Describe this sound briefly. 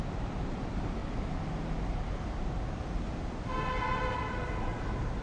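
Steady downtown street traffic noise, with vehicles running past.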